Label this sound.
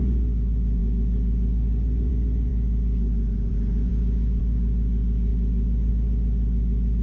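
car engine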